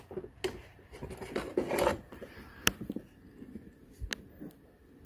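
Scattered plastic clicks and scraping as the Roomba i7's dustbin is unlatched and pulled out of the robot, with a longer scrape about one and a half seconds in and a sharp click about two and a half seconds in.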